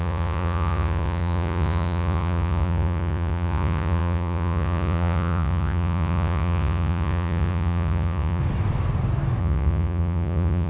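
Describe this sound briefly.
Busy street traffic heard from a moving motorbike: a steady, loud low rumble of engines and road noise from the surrounding motor scooters and auto-rickshaws, with a few faint passing tones and glides over it.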